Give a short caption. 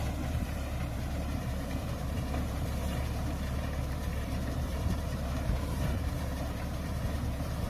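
Tractor diesel engine running steadily under load while its front-mounted reaper-binder cuts and bundles standing wheat.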